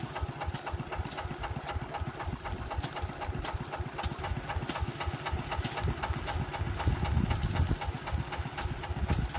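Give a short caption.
Kubota tractor's diesel engine running with a rapid, even knock.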